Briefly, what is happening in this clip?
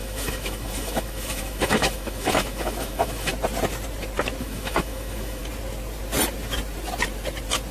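Utensil scraping and knocking against a plastic bowl and a metal springform pan as thick chocolate cake batter is spooned in: scattered clicks and knocks. A faint steady hum underneath.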